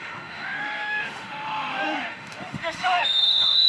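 People shouting during a football play, then a referee's whistle blows one steady, high-pitched blast of under a second near the end. The whistle is the loudest sound here.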